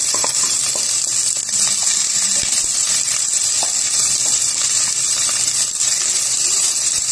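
Chopped onion sizzling steadily in hot olive oil in a stainless steel pot as it is sautéed and stirred with a wooden spoon, with a few light clicks.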